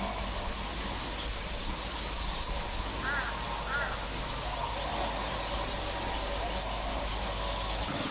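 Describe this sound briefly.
A chorus of field insects.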